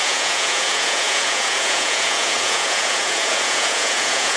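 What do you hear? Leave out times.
Chicken pieces deep-frying in a pan of very hot vegetable oil: a loud, steady sizzle. The oil is at a hard boil, hot enough that the chicken will not soak up oil.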